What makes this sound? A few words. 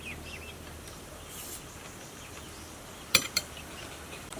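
cutlery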